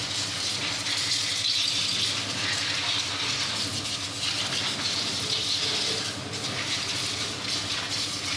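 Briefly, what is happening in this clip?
Compressed air hissing from a coiled air-hose nozzle in long blasts.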